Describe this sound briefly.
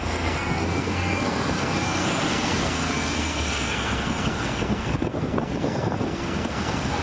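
Orion VII city transit bus pulling away from the stop and accelerating.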